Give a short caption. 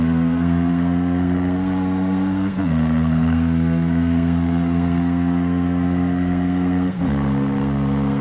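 Motorcycle engine accelerating up through the gears: each rise in revs is cut by a brief dip at the shift, with stretches of steady cruising between.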